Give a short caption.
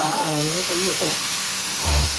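Fish pieces shallow-frying in oil on flat tawas, a steady sizzle throughout.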